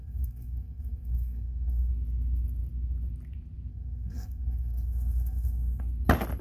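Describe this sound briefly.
Metal costume chain and collar being handled: soft clinks of the links, with three sharp metallic clicks.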